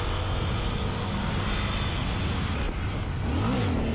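Honda XRE300's single-cylinder engine running under way, with heavy wind rush on the helmet-mounted microphone. Near the end the engine pitch dips and climbs again.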